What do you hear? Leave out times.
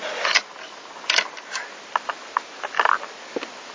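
Hands handling gear.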